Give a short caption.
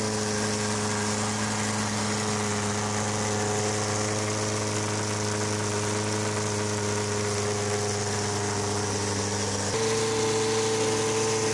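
Aurora Hellfire OZ26's 2575 cc liquid-cooled DOHC V8 running on a stationary motorcycle.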